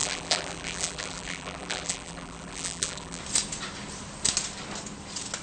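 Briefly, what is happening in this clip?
Scissors snipping fir sprigs.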